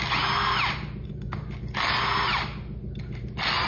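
Cordless drill spinning a head stud removal tool to unscrew head studs from an engine block, run in three short bursts that each spin up, hold, then wind down.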